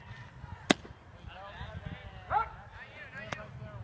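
A pitched baseball smacking into the catcher's mitt: one sharp pop about a second in, the loudest sound. Players call out after it, with one loud rising shout, and a lighter click comes near the end.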